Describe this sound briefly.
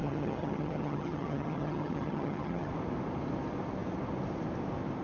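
Steady low rumble of a car's engine and tyres heard from inside the moving car.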